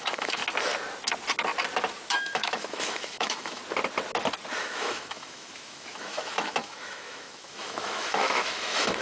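Scattered sharp clicks and rustling from handling, going quieter for a couple of seconds just after the middle; the bells are not ringing.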